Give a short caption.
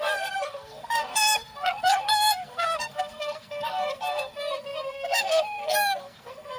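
A flock of whooper swans calling.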